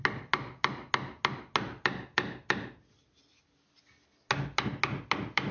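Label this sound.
hammer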